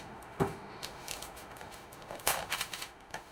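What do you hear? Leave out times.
Fingers picking at and peeling the plastic shrink wrap off a DVD case: scattered sharp crackles and taps of plastic.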